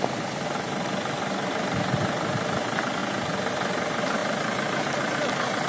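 A Mahindra Bolero SUV's diesel engine idling steadily, under an even hiss.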